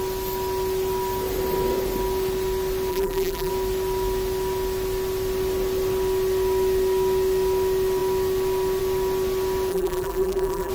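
Small hand-forged singing bowl ringing on after a strike with the smooth side of its wooden striker: a quiet, long, steady pure tone with a fainter higher overtone above it.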